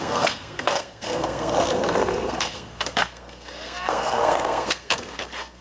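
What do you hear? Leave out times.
Skateboard wheels rolling on concrete, broken by a series of sharp wooden clacks from the board popping and landing.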